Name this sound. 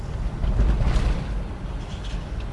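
car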